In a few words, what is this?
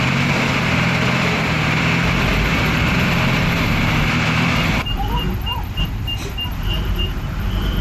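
heavy machinery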